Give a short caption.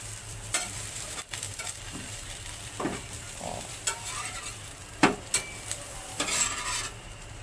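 Eggplants grilling over an open wood fire: a steady sizzle with irregular crackles and pops.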